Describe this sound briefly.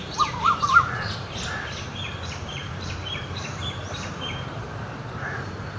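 Morning birds calling.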